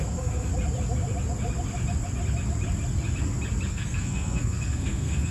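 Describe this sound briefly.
Crickets and other insects calling together: a steady high drone with repeated chirping trills, over a constant low background rumble.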